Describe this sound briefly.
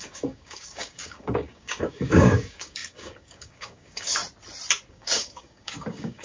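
Close-up eating sounds of chewing pork leg and soup.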